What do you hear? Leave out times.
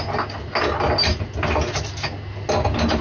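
Small metal tools and parts clinking and clattering as they are handled and rummaged through by hand.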